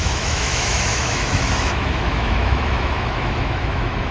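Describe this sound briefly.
Road traffic on wet roads: cars and buses passing.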